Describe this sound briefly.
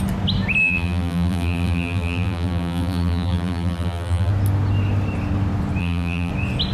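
Backyard songbirds calling: short chirps repeated in quick runs of three or four notes, with thin high falling whistles above them, over a low steady hum.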